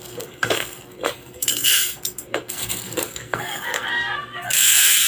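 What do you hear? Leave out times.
Raw, uncooked white rice crunched between the teeth: a dense run of sharp cracking clicks. Now and then a longer rattle of dry grains as the wooden spoon scoops rice from the glass bowl.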